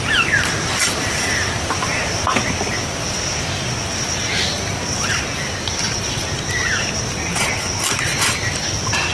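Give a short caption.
Outdoor ambience: a steady high insect drone runs under scattered short bird chirps and occasional small clicks.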